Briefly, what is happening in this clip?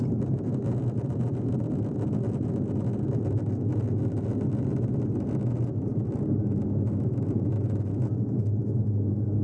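Bombardier Q400's twin turboprop engines and propellers running at high power during the takeoff roll, a loud steady drone heard inside the cabin, with the main-gear wheels rumbling on the runway.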